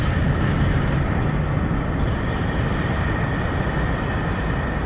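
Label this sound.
rumble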